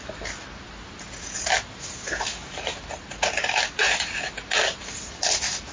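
Scissors cutting paper: a run of short, irregular snips, starting about one and a half seconds in.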